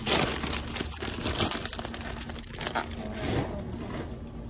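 Plastic crinkling and rustling as a gloved hand rummages through a black plastic bin bag full of bagged and wrapped produce: irregular crackles and crunches that thin out near the end.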